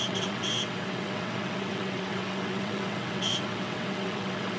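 Steady hum of a TRS-80 Model 16B's fan and power supply, with a few short high beeps in the first second and one more about three and a half seconds in, as the computer resets and starts to boot.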